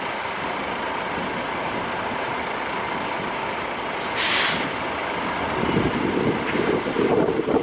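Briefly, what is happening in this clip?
Jet engines of an Airbus A330-243F freighter, Rolls-Royce Trent 700 turbofans, at climb power after takeoff: a steady rushing noise with a faint held tone.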